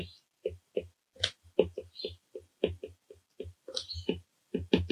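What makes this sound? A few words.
stylus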